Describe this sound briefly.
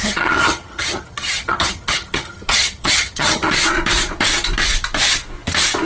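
Hand scraping with a trowel and wire brush.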